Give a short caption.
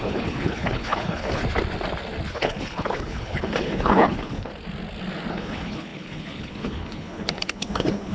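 Wind buffeting the microphone over tyre noise as a mountain bike rolls along a dirt trail.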